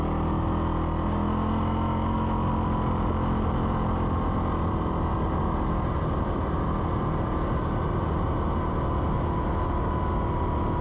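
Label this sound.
ATV engine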